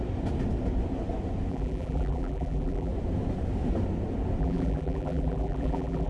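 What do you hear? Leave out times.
Passenger train running at speed, heard from inside the carriage: a steady low rumble of wheels on the track with a few faint clicks.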